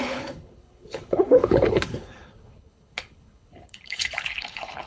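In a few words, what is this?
pouring coffee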